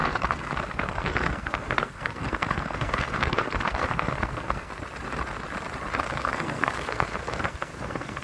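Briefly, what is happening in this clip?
A boat's wake churning and splashing behind the stern, a steady loud rush of water with gusts of wind buffeting the microphone.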